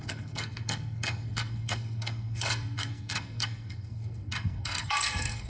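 Ratchet wrench clicking steadily, about four clicks a second, as bolts are backed off a small engine. A louder clatter near the end, as a small part is dropped.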